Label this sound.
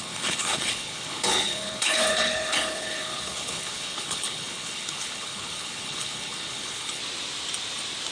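stove jack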